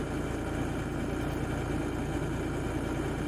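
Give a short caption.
LS compact tractor's diesel engine idling steadily.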